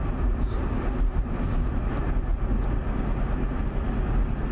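Car driving along a road: a steady rumble of road and engine noise, heard from inside the car.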